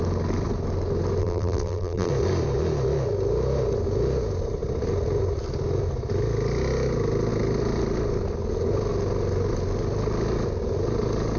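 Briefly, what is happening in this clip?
Enduro motorcycle engine running hard under way, its pitch rising and falling with the throttle.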